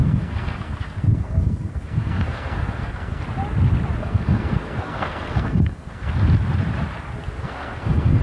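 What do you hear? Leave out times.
Wind buffeting a camcorder microphone in irregular low gusts, with faint indistinct voices in the background.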